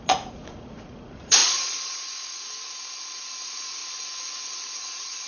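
Food processor motor starting suddenly about a second in and running at an even pitch, a high whir with a hiss, as it blends a pepper purée. A faint click from the lid comes just before.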